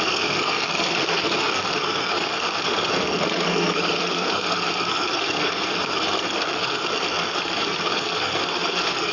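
JMD-1 benchtop milling machine running steadily while its end mill faces a flat onto the top of a duralumin ball.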